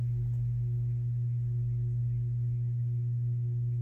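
A steady low hum with a fainter, higher steady tone above it, unchanging throughout; nothing else is heard.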